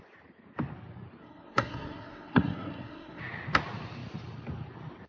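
Four sharp knocks and clicks spread over about three seconds, over a low rumbling room noise picked up by a conference-call microphone; the sound cuts off suddenly near the end as the feed closes.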